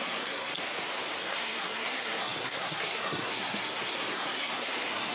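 Insects in the surrounding vegetation: a steady high-pitched drone with faint, evenly repeated chirps beneath it, over quiet outdoor ambience, and one small tick about a second in.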